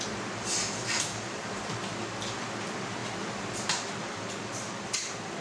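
Cutlery and dishes clinking a few times over a steady hiss, with the sharpest clink about three and a half seconds in.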